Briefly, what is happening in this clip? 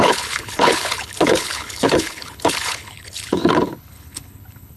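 Water being bailed out of a leaking wooden boat with a cut-open plastic container.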